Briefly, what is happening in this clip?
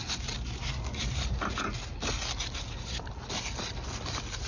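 Dried amaranth seed heads being crunched and rubbed in gloved hands: an uneven dry rustling and scraping.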